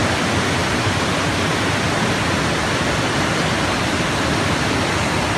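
Waterfall and creek water running steadily: an even, unbroken rush of noise.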